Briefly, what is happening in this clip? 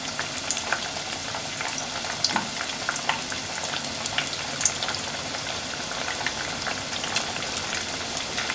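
Breaded pork cutlet deep-frying in hot oil in a pot.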